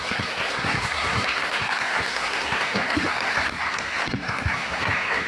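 Audience applauding steadily, many hands clapping together at the end of a talk.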